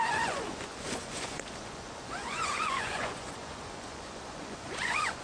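The zip on the OEX Bobcat 1 tent's outer door being pulled closed in three separate strokes: at the start, about two and a half seconds in and about four and a half seconds in. A single sharp click comes about one and a half seconds in.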